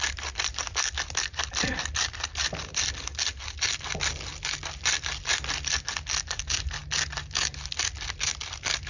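Hand spice grinder of roasted garlic and herb seasoning being twisted over a steak, making a rapid run of dry clicks, several a second.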